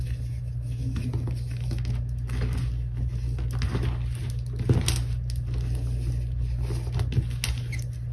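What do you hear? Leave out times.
Chunks of Comet cleanser powder crumbled and crushed by hand in a tub, crumbs and powder trickling back onto the heap. Soft, continual crumbling with scattered louder crunches.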